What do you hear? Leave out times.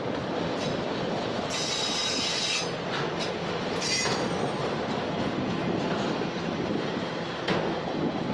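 Autorack freight cars rolling past: a steady rumble of steel wheels on rail, broken by several brief high-pitched wheel squeals.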